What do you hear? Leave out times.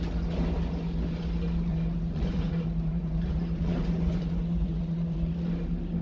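Alexander Dennis Enviro200 single-deck bus under way, heard from inside: diesel engine running with the hum of its Allison automatic gearbox.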